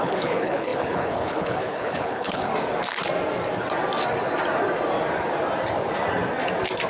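Clay casino chips clacking as a dealer breaks down stacks and spreads them on the felt to count, with the sharpest clack about three seconds in, over the steady murmur of a casino floor.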